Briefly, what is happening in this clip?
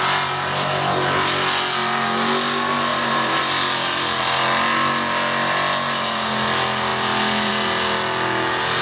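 Mud trucks' engines running loud and revving, the pitch climbing and falling with the throttle several times.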